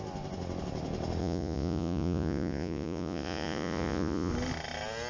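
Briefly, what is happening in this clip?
Motorcycle engines on the move: a dirt bike's engine revs up and drops back at each gear change, again and again, with another motorcycle's engine running alongside, its pitch crossing the first.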